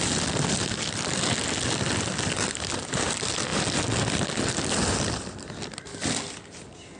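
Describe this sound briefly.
Plastic courier bag and plastic packaging crinkling and rustling as they are handled and pulled open, in dense irregular crackles.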